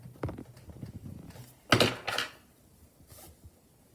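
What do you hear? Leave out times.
Eraser rubbing on drawing paper in a few short strokes.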